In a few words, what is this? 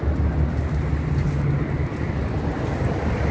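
traffic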